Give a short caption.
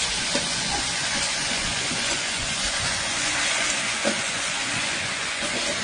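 Grated coconut sizzling in melted sugar in a metal kadai as it is stirred with a metal spoon: a steady hiss with scattered clicks and scrapes of the spoon against the pan.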